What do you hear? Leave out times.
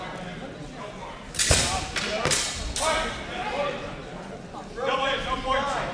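A few sharp knocks.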